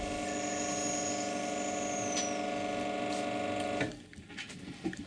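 Espresso machine pump running during a shot extraction: a steady hum made of several constant tones that cuts off suddenly about three and a half seconds in. A few faint ticks follow.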